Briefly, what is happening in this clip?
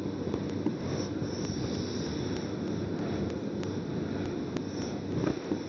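Low, uneven rumble and crackle of microphone noise, steady in level with small irregular peaks, while a marker is writing on a whiteboard.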